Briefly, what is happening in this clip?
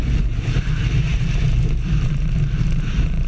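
Shambhala, a Bolliger & Mabillard hyper coaster, with its train running at speed: a loud, steady rumble of the wheels on the steel track and wind rushing over the front-mounted camera's microphone.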